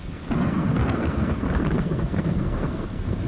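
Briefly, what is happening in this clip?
Steady rain with thunder.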